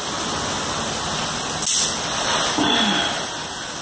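A single sharp snip about two seconds in, from ikebana scissors cutting through a flower stem, followed shortly by a fainter brief rustle, against near-silent room tone.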